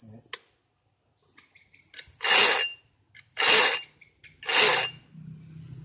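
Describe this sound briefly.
Pull-starting an Ogawa chainsaw: about eight short pulls on the recoil starter rope, in twos and threes with pauses between, and the engine does not start running. Birds chirp faintly between the pulls.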